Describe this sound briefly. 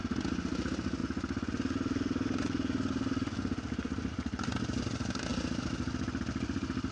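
Quad (ATV) engine running steadily while riding off-road.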